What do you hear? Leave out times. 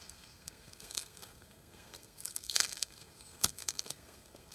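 Crackling and rustling as a birch pole is handled and worked into place between two trees.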